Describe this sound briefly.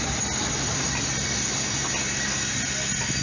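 LMS Black Five steam locomotive coasting slowly to a stand.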